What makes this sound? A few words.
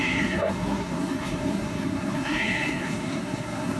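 cat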